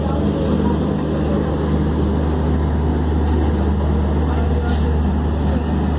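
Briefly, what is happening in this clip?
Electric multiple-unit suburban train running through the yard, heard from its open doorway: a steady low electric hum over a constant rumble of the moving train.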